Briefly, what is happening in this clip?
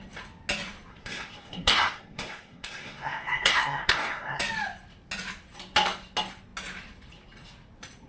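Metal spatula clinking and scraping against a wok as shrimp are stirred, in a string of sharp clicks.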